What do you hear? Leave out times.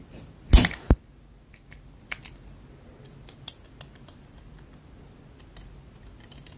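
Sharp metallic clicks of 1/4-inch hex bits being pushed into and pulled out of a black knurled bit-holder adapter, scattered irregularly a dozen or so times.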